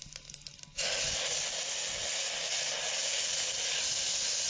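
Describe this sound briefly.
Food frying in a hot pan.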